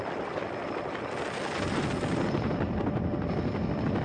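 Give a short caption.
Bell OH-58 helicopter in flight: steady turbine and rotor noise with a constant whine.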